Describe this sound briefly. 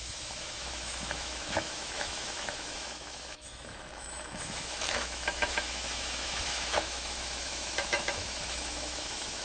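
Stir-frying in a carbon-steel wok over a high-flame gas wok burner: a steady hiss of burner and sizzling food, with the metal ladle clanking and scraping against the wok at irregular moments.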